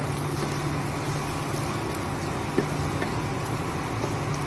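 Spatula stirring boiled eggs and thick masala in a nonstick kadhai, with a few light taps and scrapes against the pan, over a steady low hum.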